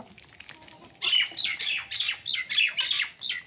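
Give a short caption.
A flock of free-range chickens clucking and calling on and off.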